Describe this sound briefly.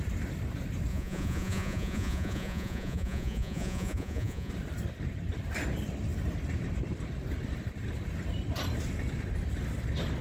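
Freight train of covered hopper cars rolling past at close range.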